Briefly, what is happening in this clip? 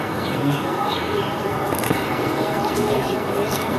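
Small birds chirping faintly and on and off over a quiet outdoor background.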